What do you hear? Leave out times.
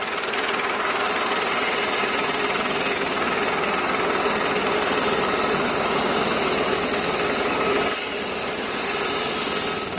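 Aérospatiale Gazelle helicopter running on the ground with its turboshaft engine and rotors at speed: a steady high whine over the rotor noise.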